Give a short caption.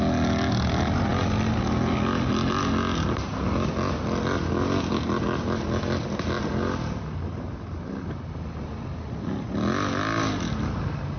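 ATV engines running and revving, the pitch rising and falling several times.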